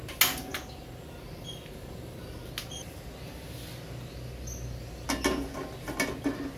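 Voices in the background for about a second and a half past the middle, over a low steady hum, with a sharp knock near the start.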